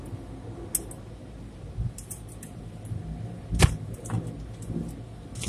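Automatic car wash heard from inside the car: a steady low hum of the wash machinery under scattered taps and knocks as soft-cloth strips slap over the car. The sharpest knock comes about three and a half seconds in, with another near the end.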